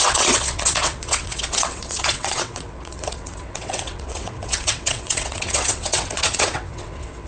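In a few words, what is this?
card pack wrapper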